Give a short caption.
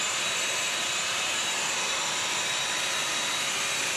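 BISSELL Crosswave wet/dry vacuum running steadily while it is pushed over a hard tile floor, sucking up dry kitty litter. Its motor gives a steady whine with a high tone, and the pitch rises and falls slightly now and then.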